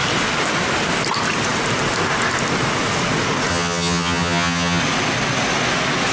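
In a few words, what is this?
knife chopping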